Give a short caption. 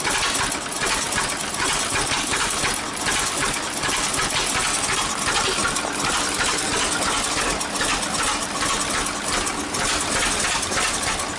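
1926 Ford Model T's four-cylinder engine running unevenly in a rapid, irregular pulse, firing on only some of its cylinders: the front cylinder is thought not to be firing at all.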